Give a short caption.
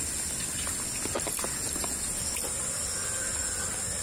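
Insects droning steadily at a high pitch outdoors.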